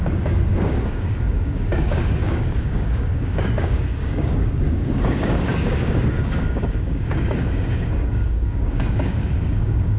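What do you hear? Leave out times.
Double-stack intermodal container train's well cars rolling past close by. A loud, steady rumble of steel wheels on rail, with repeated clacks as the wheelsets cross rail joints.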